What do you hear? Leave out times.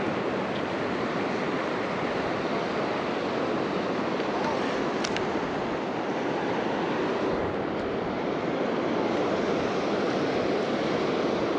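Steady rush of ocean surf breaking on a sandy beach, an even wash with no pauses.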